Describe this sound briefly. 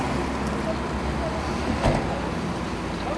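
Street noise: road traffic and a running vehicle engine, with people talking in the background.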